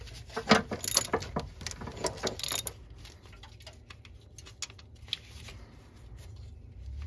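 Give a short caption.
Ratchet, socket and wobble-head extension working an AC compressor mounting bolt.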